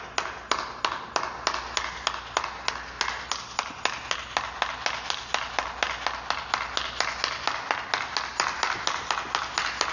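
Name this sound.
clapping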